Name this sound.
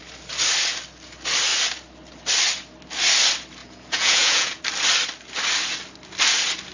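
broom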